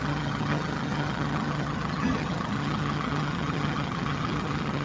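Land Rover Defender engine idling steadily.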